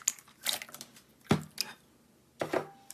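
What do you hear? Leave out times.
Hands squeezing and pressing balls of foam-clay slime.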